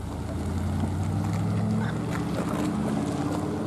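Fire battalion chief's pickup truck engine pulling away from a stop, its low engine note growing louder about half a second in and then holding steady.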